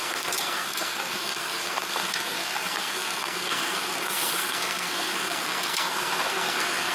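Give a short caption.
Steady noise of a ride under way, with scattered sharp clicks.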